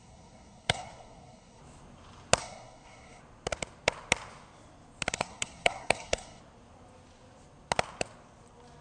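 Sharp, irregular clicks and taps, some single and some in quick clusters of three or four, over faint room hum.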